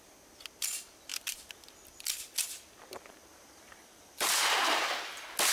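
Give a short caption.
A few light clicks from handling a silver semi-automatic pistol.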